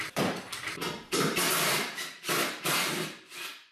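Loud bursts of metal tool work under a car, several short ones and then longer ones, dying away near the end.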